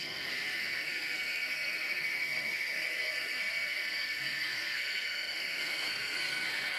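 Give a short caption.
HO scale model trains running: the whine of small electric motors mixed with diesel engine sound from a DCC sound decoder (Tsunami) through a tiny speaker. It is steady.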